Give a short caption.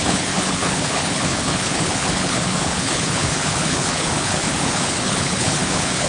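Water jets of an automatic car wash tunnel spraying steadily, with a low hum from the wash equipment underneath.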